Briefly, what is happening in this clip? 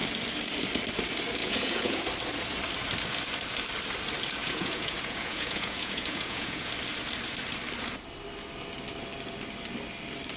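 Model train running on its track: a dense patter of small wheel clicks over the rails with the motor running.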